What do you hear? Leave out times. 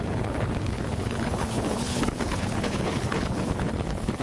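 Onboard sound of a radio-controlled model helicopter in flight: its motor and rotor running steadily under heavy wind noise on the camera's microphone.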